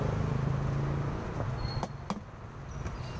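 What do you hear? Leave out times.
Cleaver chopping and shaving the husk of young green coconuts against a wooden board.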